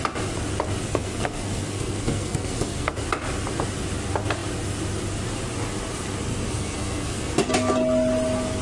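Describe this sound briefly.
Wooden pestle pounding garlic in a wooden mortar.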